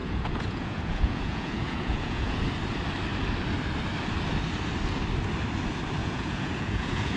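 Steady rush of a mountain waterfall cascading over rock, growing slightly louder, with wind rumbling on the microphone underneath.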